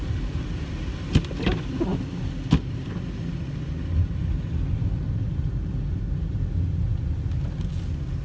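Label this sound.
car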